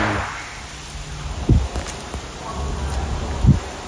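The echo of a Rossi RS22 .22 rifle shot dying away through the woods over about a second, followed by two short, dull thumps about two seconds apart.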